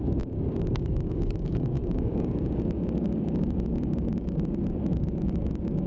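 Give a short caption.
Steady low rumble of a Dodge Charger moving slowly, its engine and road noise heard from inside the cabin.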